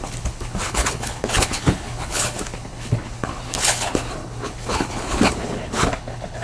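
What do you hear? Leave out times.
Trading-card boxes being handled on a table: scattered taps, knocks and light rustles.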